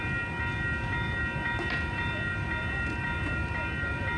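A railroad warning bell ringing steadily, about two strokes a second, as a train approaches the station.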